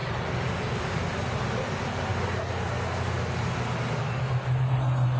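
TMC RTS transit bus's diesel engine running as the bus drives past, a steady low drone that grows louder and a little higher in pitch about four and a half seconds in.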